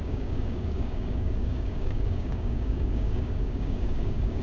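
A low, steady rumble with no clear pitch.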